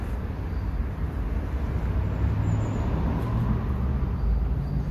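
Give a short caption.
Road traffic on the bridge overhead: a steady low rumble of car engines and tyres.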